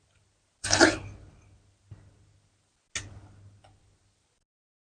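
Watermelon being bitten and chewed: a loud, crisp bite about a second in and another just after three seconds, each trailing off into wet chewing, with dead silence between them.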